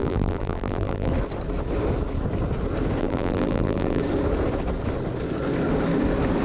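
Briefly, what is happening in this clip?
Yamaha dirt bike engine running while riding a trail, its pitch wandering as the throttle opens and eases.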